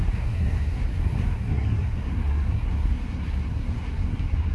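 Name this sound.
wind noise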